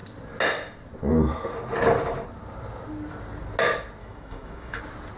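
Metal utensil clinking and scraping against a metal baking tray while barbecue sauce is spread over pork ribs. Two sharp clinks, about half a second in and about three and a half seconds in, with a few lighter taps and scrapes between and after them.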